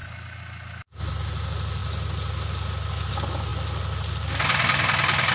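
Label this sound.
truck engine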